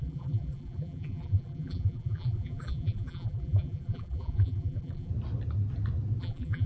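A person chewing a soft mango mochi, with scattered small mouth clicks and smacks, one sharper click near the end, over a steady low hum.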